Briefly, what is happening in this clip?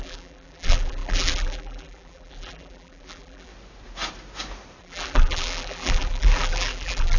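Close-up eating noises from someone eating a kebab.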